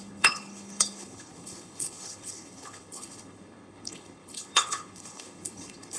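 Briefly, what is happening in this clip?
Chilli and turmeric powder being hand-mixed with a little water into a paste in a stainless steel bowl: irregular clinks of metal bangles and fingers against the steel, with soft scraping.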